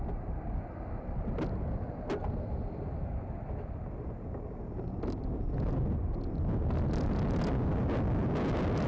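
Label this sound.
wind noise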